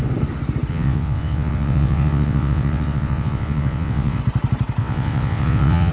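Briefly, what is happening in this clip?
TVS Ronin 225's single-cylinder engine running as the motorcycle rides along, with a steady low note.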